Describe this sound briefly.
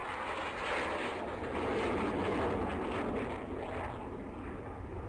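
Twin-engine aircraft flying a low pass.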